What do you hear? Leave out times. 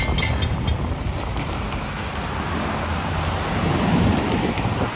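Cars driving over the railroad crossing close by.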